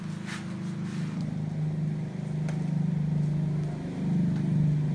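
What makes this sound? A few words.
vehicle engine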